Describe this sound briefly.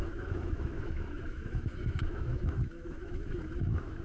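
Wind buffeting the microphone: a low, uneven rumble with a hiss above it.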